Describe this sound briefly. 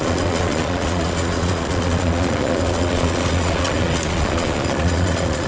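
Steady roar and rumble of a bus travelling at about 50 mph, heard from underneath it: engine, tyres and road noise, with a faint steady whine running through it.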